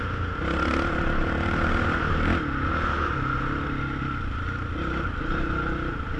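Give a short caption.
Off-road motorcycle engine running under way on a dirt trail, its pitch stepping up and down with throttle and gear changes, heard from a helmet-mounted camera. A few sharp knocks stand out.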